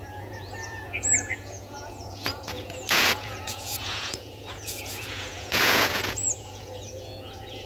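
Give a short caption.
Small birds chirping in the background.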